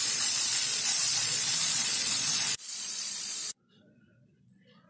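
A loud, steady hiss that cuts off abruptly about three seconds in, followed by about a second of quieter hiss and then near silence.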